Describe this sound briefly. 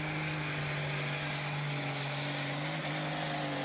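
Diesel engine of a pulling tractor running flat out under heavy load while dragging a weight-transfer sled, holding a steady pitch.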